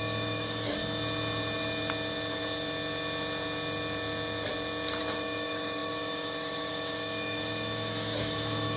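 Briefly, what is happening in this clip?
Steady electrical hum made up of several held tones.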